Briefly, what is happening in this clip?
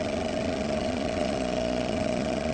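Super 8 sound projector running with a steady hum and a fixed mid-pitched whine while the film's soundtrack drops out, one of the worn print's sound dropouts.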